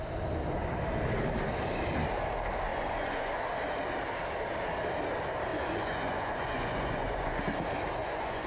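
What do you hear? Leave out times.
A passenger train passing close by, its carriage wheels running on the rails.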